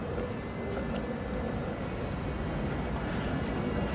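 TTC articulated light rail vehicle (ALRV) streetcar passing close by on its rails: steady wheel and motor noise with a low hum and a faint high whine.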